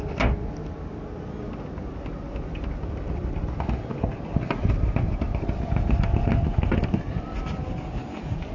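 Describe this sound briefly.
Hands pressing and rubbing foil-faced sealing tape onto a ribbed polycarbonate roof sheet.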